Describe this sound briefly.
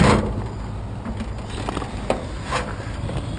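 Rear engine lid of a Zastava 750 LE being unlatched and swung open.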